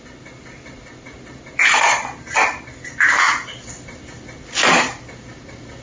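Unboxing handling noise: plastic and cardboard packaging being moved, heard as four short, faint rustles spaced about a second apart after a quiet start.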